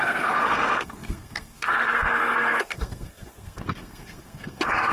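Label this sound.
lathe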